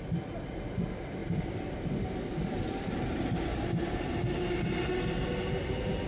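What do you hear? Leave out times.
Southeastern Class 465 Networker electric multiple unit pulling away: its traction motors whine in a rising pitch as it picks up speed, and its wheels clack over the rail joints. The sound builds as the coaches pass, peaks.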